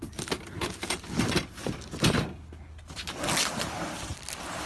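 A large cardboard shipping box being handled in a pickup's truck bed and opened: a string of knocks and scrapes, one loud thump about two seconds in, then rustling cardboard as the flaps are pulled open.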